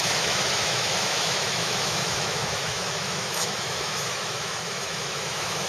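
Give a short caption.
Rough sea surf breaking on a pebble beach in strong wind. It rises and falls.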